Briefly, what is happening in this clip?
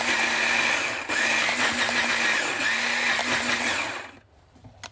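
Hand blender's motor unit driving its chopper attachment, finely chopping onion in the plastic bowl.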